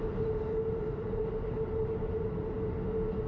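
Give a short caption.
Steady, loud machine hum from the elevated Keikyu railway, holding one constant mid-pitched tone over a broad rumble.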